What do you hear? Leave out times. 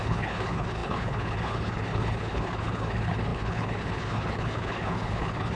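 Stone crusher plant machinery running steadily, a dense even mechanical noise over a constant low hum.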